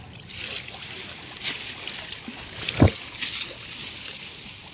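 Water splashing and sloshing as men wade through shallow muddy creek water and haul a large hand-held prawn net, water streaming off the mesh as it is lifted. A single sharp thump about three seconds in is the loudest sound.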